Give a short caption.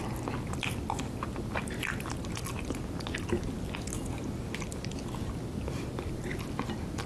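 Close-miked chewing of curry rice and kimchi, with the crunch of the kimchi and many short, wet mouth clicks.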